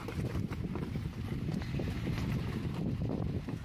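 Low rumble of a Jeep Wrangler creeping over loose rocks, mixed with wind buffeting the microphone.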